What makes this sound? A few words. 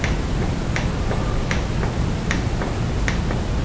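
remote button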